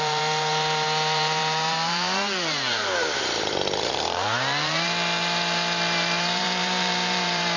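Stihl MS 171 two-stroke chainsaw cutting through a felled log at high revs. About two seconds in, the engine note rises briefly, then falls away to a low note and climbs back, settling to a steady cutting speed about four and a half seconds in.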